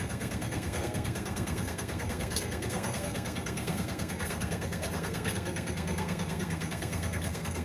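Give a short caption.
Indistinct background chatter of voices over a steady low rumble, with a few brief knocks.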